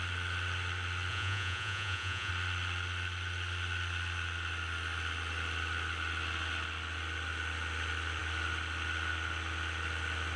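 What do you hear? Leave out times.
Paramotor engine and propeller running steadily in flight, with a strong low drone and a steady rushing hiss.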